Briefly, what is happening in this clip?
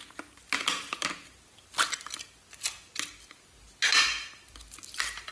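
Plastic watermelon-slice slime containers clicking and clattering in the hands as they are opened, along with sticky clear glitter slime crackling and squelching as it is peeled out of them. The sound comes as a long string of short, sharp clicks and crackles.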